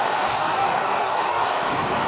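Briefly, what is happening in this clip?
Steam locomotive and its train of coaches passing close by, a loud steady rumble of wheels on rail.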